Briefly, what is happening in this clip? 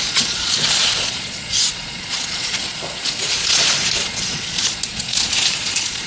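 A small wood fire being lit: dry leaves and thin kindling crackle irregularly as they catch, with rustling as dry leaves are handled and fed into the flame.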